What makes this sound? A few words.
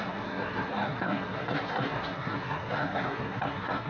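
steam train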